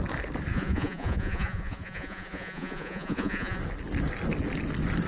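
Kona Process 153 full-suspension mountain bike descending a rocky trail: tyres crunching over stones amid a steady clatter of chain and frame rattles, with wind buffeting the microphone.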